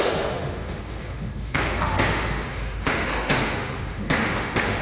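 Table tennis ball bouncing: about seven sharp, irregularly spaced clicks, several with a brief high ring after them.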